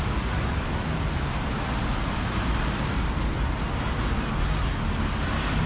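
Steady city street noise, mostly a continuous low rumble of road traffic.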